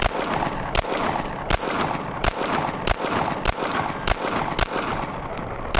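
Handgun shots fired in a steady string, roughly one every half to three-quarters of a second, each a sharp crack.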